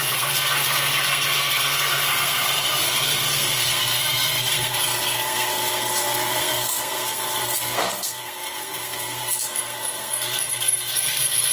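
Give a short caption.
Metal lathe running steadily with a truck wheel rim spinning in it while a cutting tool turns the rim: a constant motor hum under a ringing, tonal machining whine.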